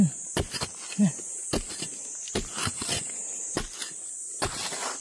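Hand spade chopping into the ground: about five sharp strikes, roughly one a second, over a steady high insect buzz.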